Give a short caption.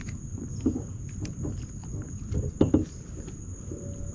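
Close handling noise as a small fish is unhooked by hand: scattered clicks and rustles.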